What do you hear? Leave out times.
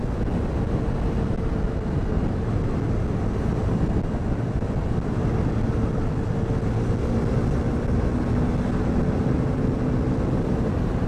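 Yamaha FZ16's single-cylinder four-stroke engine pulling hard under acceleration on a freshly fitted chain and sprocket set.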